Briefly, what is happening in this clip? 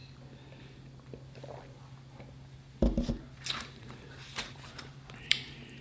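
Close-miked eating-show sounds.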